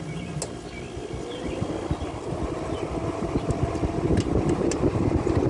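Late-1980s Fedders-built window air conditioner just switched off, its fan winding down with a faint drifting hum, under wind rumbling on the microphone that grows louder toward the end.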